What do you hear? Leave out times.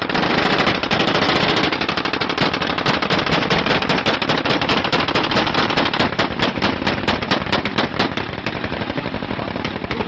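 Sustained automatic gunfire.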